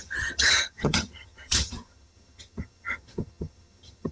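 Breathy, stifled laughter and panting at the start. Then a couple of sharp clicks and several short dull thumps of a handheld phone being handled close to its microphone.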